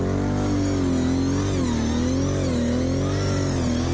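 Kawasaki KFX 700 quad's V-twin engine running hard under throttle through mud, its pitch wavering up and down as the revs rise and fall.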